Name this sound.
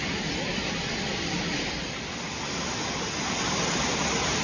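stream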